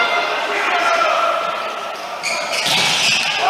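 Volleyball struck and bouncing during a rally, with faint crowd noise echoing in a large sports hall.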